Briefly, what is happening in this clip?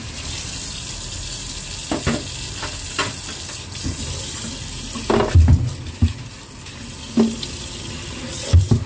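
Kitchen tap running into a stainless steel sink as a glass shelf is washed and rinsed, with knocks and clatter from the shelf being handled against the sink. The clatter comes first.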